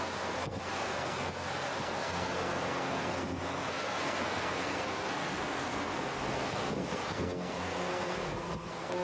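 Wind blowing across a camcorder microphone on the open deck of a cruise ship under way, a steady rushing noise mixed with the wash of the sea.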